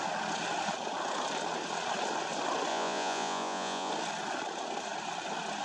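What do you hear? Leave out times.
Light aircraft's propeller engine running steadily, a drone at a fixed pitch.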